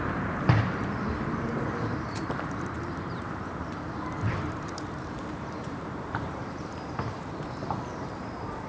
Contención Island Day 75 outer northeast - Walking to the sounds of Contención Island Day 75 Saturday March 20th
The Poplars Roseworth Avenue The Grove Moor Road North St Nicholas Avenue Rectory Grove
The street footballers bounce and shout
helicopter drones
below a single con-trail
The beech hedge glows
burnished copper
a mother and son run laps
North East England, England, United Kingdom, 20 March 2021